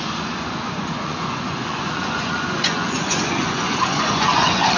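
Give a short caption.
Steady street traffic noise, a low vehicle engine rumble under an even background hiss.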